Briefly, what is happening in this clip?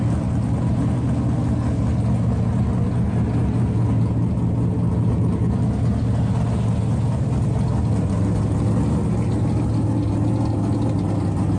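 Pro-street Dodge Challenger R/T's engine idling steadily.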